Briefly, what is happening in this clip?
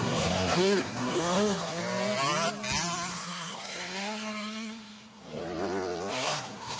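Small youth dirt bike engines revving hard as several bikes climb past one after another, each swelling and fading with the pitch rising and falling through throttle and gear changes.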